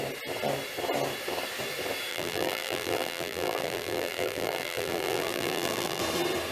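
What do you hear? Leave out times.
Electric hand mixer running at high speed with its beaters in cake batter in a metal bowl.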